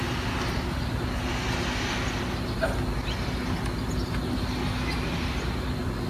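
Steady drone of a moving road vehicle heard from on board: engine hum under road noise. It breaks off near the end.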